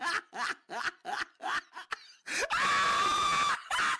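A person laughing in short rhythmic bursts, about three a second, then one loud, high-pitched scream held for about a second near the end.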